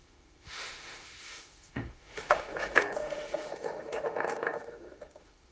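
A kitten batting the ball in a plastic tower-of-tracks cat toy: a thud about one and a half seconds in, then the ball rolling and rattling around the plastic track for about three seconds before fading.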